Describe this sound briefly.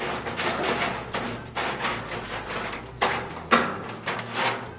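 A metal poker raking and knocking wood coals and embers under a cast-iron potjie pot: a busy run of scrapes and clunks.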